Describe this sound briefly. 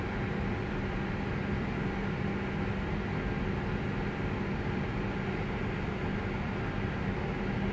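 Steady cockpit noise of an Airbus A319 standing before take-off, engines idling: a constant rushing hum with a few steady tones that does not change.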